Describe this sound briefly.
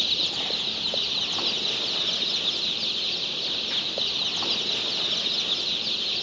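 A crowd of day-old chicks peeping all at once, a steady, dense chorus of high-pitched cheeps.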